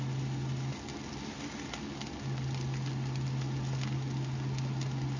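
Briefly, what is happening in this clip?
Food frying and sizzling in a pan, with small crackles. A low hum is the loudest sound.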